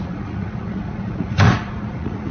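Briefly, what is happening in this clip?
Kitchen clatter: scattered knocks and clicks of containers and utensils being handled.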